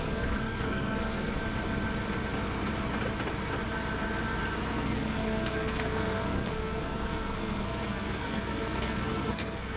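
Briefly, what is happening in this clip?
Valtra A93 tractor's diesel engine running steadily under load, with the Agrimaster KP 2600 flail mower spinning and chopping tall grass.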